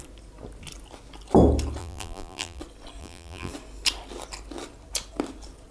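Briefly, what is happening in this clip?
Close-miked chewing and crunching of food.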